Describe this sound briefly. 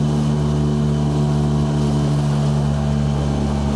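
Outboard motor on a small open boat running steadily at speed, with wind and rushing water.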